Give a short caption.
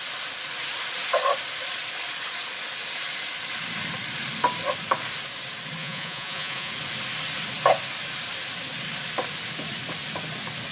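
Stir-frying in an F4 Blue Diamond nonstick wok: a light sizzle builds slowly.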